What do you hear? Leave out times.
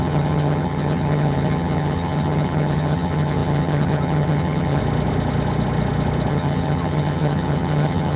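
Detroit Diesel Series 60 diesel engine of a 2002 MCI D4500 coach, heard from inside the bus, idling steadily.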